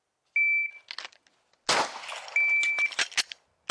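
A shot timer's start beep, then a pistol drawn from the holster and fired: a loud echoing shot about a second and a half after the beep, sharper cracks, and another shot near the end. A second identical beep sounds two seconds after the first, the timer's par-time signal for a two-second draw-and-fire drill.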